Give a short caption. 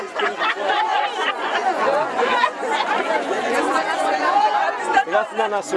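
A woman speaking into a microphone over a PA, with several other voices chattering at the same time.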